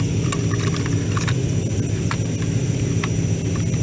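Plastic clicks of a folding toy quadcopter's arms being swung open and handled: one sharp click about half a second in, then a few lighter clicks roughly a second apart.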